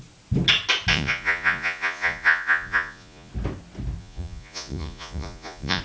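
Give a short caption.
African grey parrot mimicking a dog's bark.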